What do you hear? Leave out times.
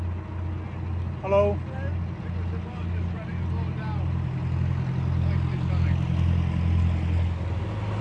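A narrowboat's diesel engine running steadily at cruising speed.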